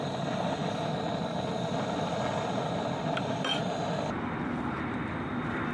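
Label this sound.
background noise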